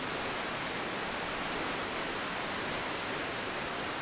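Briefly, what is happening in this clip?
Steady rush of fast-flowing whitewater in the Crystal River, an even, unbroken noise.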